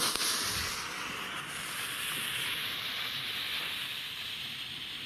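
Lit fuse of a Weco Super Böller 2 firecracker hissing steadily as it burns down, catching a moment in.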